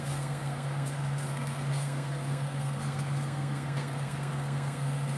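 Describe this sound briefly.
Beaten egg frying in a wok while it is stirred and scraped with a plastic spatula, over a steady low mechanical hum.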